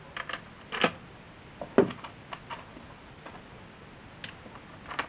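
Scattered small clicks and taps of hands handling a plastic water-softener valve housing and picking up small screws, the loudest a duller knock about two seconds in.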